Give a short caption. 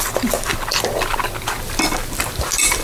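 Close-miked eating sounds of a person eating pasta: irregular chewing and biting.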